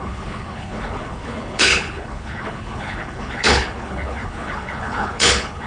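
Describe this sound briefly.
Heavy cleaver striking garlic cloves on a thick chopping block.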